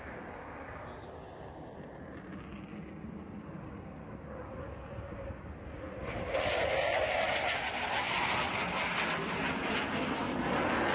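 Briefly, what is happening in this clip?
Jet engine of an A-4 Skyhawk making low passes.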